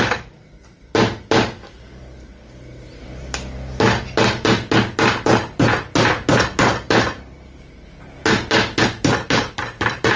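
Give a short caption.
Metal meat mallet pounding pieces of beef on a cutting board to tenderize them.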